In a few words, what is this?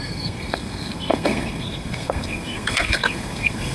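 water splashing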